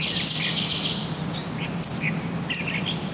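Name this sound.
bird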